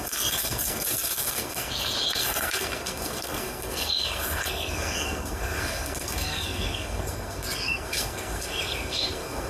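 Crunching and chewing of a dry Weet-Bix wheat biscuit, a run of sharp crisp cracks in the first three seconds, then quieter chewing, with small birds chirping now and then in the background.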